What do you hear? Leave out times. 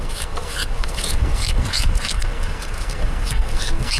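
Nylon hive strap being uncoiled and shaken out by hand: a run of scratchy rustles and light clicks from the webbing.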